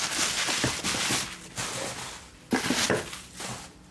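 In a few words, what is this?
packing tape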